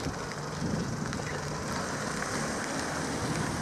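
Small Opel Corsa hatchback driving slowly past, its engine and tyres giving a steady low noise.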